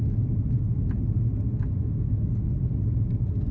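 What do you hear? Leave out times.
Steady low drone of an Airbus A330-300's Rolls-Royce Trent 700 engines heard inside the passenger cabin from a window seat, with a few faint ticks from the cabin.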